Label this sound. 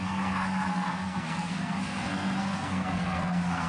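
race car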